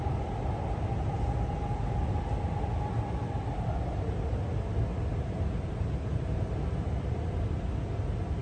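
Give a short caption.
Guangzhou Metro Line 22 train running, heard from inside the carriage: a steady, loud low rumble.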